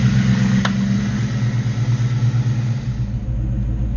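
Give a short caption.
A 2000 Mustang GT's 4.6-litre two-valve V8 idling steadily through Flowmaster 40 mufflers just after a cold start.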